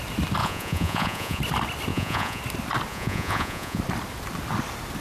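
Hoofbeats of a ridden pinto mare moving over a sand arena, in a steady rhythm of about three strides every two seconds, a little quieter in the last second or so.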